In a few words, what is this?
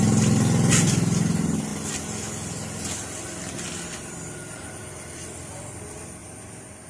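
engine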